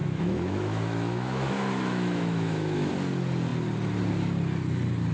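Honda Vario scooter's single-cylinder engine revved through an aftermarket SKR racing exhaust, its pitch rising for about two seconds, then slowly falling back. No rattle from the exhaust mounting now that its loose bolts are tightened; only body vibration is left.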